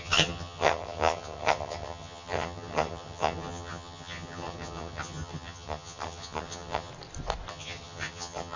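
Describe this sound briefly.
Crunching and chewing of hard, brittle slate pieces bitten off close to the microphone: many sharp, irregular crunches with quieter chewing between them.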